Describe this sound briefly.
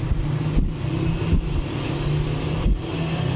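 A steady low mechanical hum.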